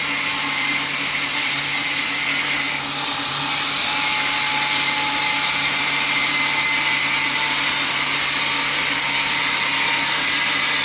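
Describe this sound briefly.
An automatic wood-turning copy lathe runs with a steady motor hum while its cutters shave a spinning wooden dowel into a stick handle. The high cutting hiss rises and falls as each pass starts and ends.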